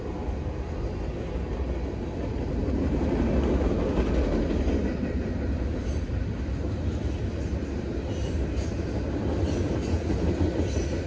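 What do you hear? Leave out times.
Freight train cars (tank cars and covered hoppers) rolling past close by.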